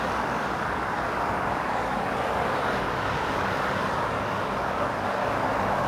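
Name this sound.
siren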